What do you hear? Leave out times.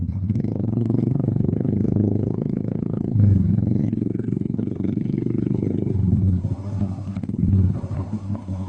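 Motorcycle running through an aftermarket Akrapovic-replica slip-on silencer while riding, the engine note holding steady under throttle.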